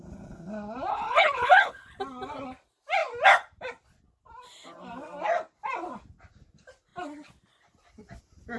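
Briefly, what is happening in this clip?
A dog play-growling and whining in several bursts, with drawn-out rising-and-falling cries, as it asks to keep playing.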